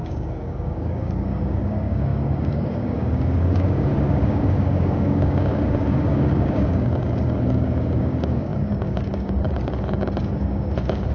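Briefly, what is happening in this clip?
Detroit Diesel Series 60 engine of a 2002 MCI D4000 coach, heard from the rear seats, running steadily.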